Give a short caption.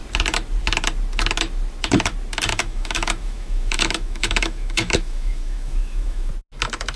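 Typing on a Redragon K530 Pro mechanical keyboard fitted with Akko V3 Cream Yellow linear switches: a run of key clacks.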